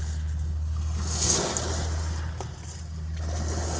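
Wake waves from a passing barge washing against the riverbank: a soft rushing wash that swells, eases off briefly about two and a half seconds in, then comes back, over a low steady engine drone.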